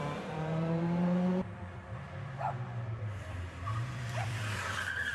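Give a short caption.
Rally car engines revving hard through a tarmac hairpin, the pitch rising and falling with throttle and gear changes.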